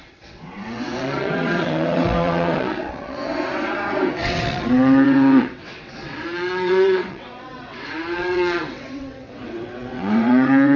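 Several cattle mooing in a stockyard, one long call after another, often overlapping.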